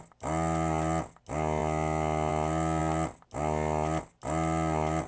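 Vacuum desoldering gun's pump running in repeated bursts, about six of them, each a steady hum that starts with a short rising whine and lasts from half a second to nearly two seconds. It is sucking solder out of the circuit board's holes where the optical jack was.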